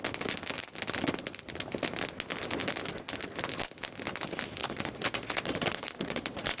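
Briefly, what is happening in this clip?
Wood campfire crackling, with many sharp, irregular pops.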